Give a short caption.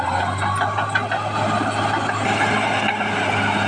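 Caterpillar D6R XL bulldozer's diesel engine working under load, with the clank of its steel tracks.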